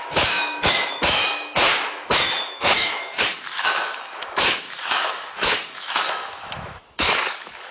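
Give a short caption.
Glock pistol in a bullpup conversion kit firing.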